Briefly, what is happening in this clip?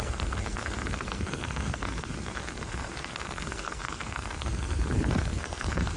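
Light rain pattering on pond water and waterside leaves as a steady dense patter of fine drops.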